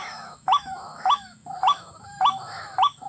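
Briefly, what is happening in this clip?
Watercock call.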